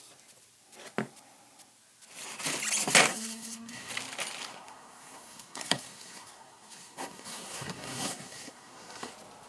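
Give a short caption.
Unpacking noises: cardboard box flaps and plastic wrapping being handled, with crinkling and rustling and scattered knocks and clicks.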